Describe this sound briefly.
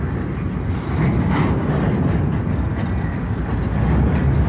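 Passing CSX diesel freight train rumbling over the crossing with its wheels clattering.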